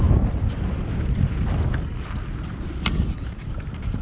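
Wind buffeting the microphone while skiing downhill, a gusty low rumble over the hiss of skis running through tracked snow. A single sharp click comes about three seconds in.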